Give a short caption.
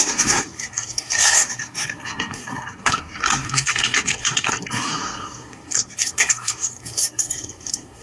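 Garlic cloves being peeled by hand: scattered small clicks and crackles of papery skin.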